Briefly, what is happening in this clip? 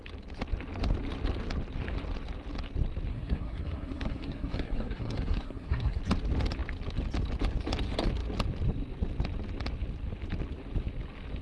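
Mountain bike ridden over a dirt forest trail: tyres crunching over the ground and a dense, rapid clatter of chain and frame rattling over bumps, over a steady low rumble.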